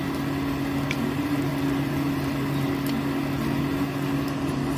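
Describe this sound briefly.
A steady low hum, with a few faint clicks of a metal spoon stirring dry flour in a bowl.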